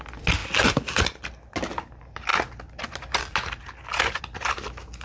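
A Hot Wheels blister card being opened, its plastic blister and cardboard backing crackling and tearing in irregular sharp bursts. The loudest come about half a second in and again around two and a half seconds.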